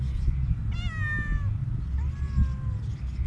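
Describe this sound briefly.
Tortoiseshell stray cat meowing loudly for food.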